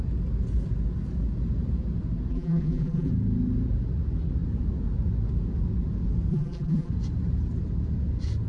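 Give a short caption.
Cabin sound of a 2012 Honda Freed's 1.5-litre four-cylinder i-VTEC engine and road rumble while driving.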